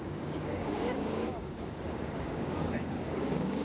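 Several WISSOTA Street Stock race car engines running at low speed on a dirt oval, their pitch rising and falling as the field rolls in single file for a restart, with faint voices in the background.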